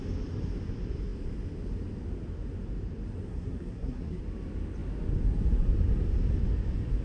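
Wind buffeting a GoPro Hero4's microphone: a low, uneven rumble that grows louder about five seconds in.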